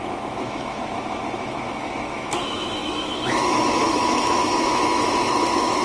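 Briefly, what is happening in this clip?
KitchenAid stand mixer motor running with the flat paddle beater, mixing a wet egg-and-sugar batter.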